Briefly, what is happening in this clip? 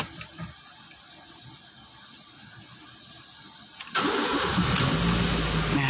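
A few clicks.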